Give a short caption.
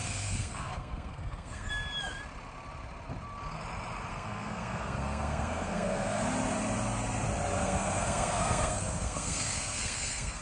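Volvo A30E articulated dump truck driving and manoeuvring, its diesel engine running steadily with its pitch shifting as it moves.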